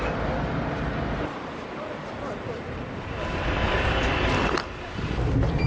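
Road traffic on a busy street, growing louder toward the end as a vehicle draws near; a sharp click comes near the end, followed by the low, steady engine rumble inside a bus and a short beep from the bus's card reader right at the close.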